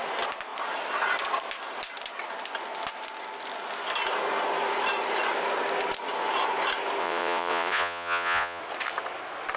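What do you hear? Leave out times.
Coal forge fire burning hard under forced air, a steady rush with many sharp crackles and pops from the burning coal.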